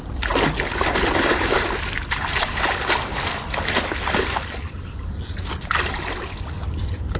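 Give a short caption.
Shallow water splashing and sloshing in irregular bursts as mud is washed off by hand, over a steady low rumble.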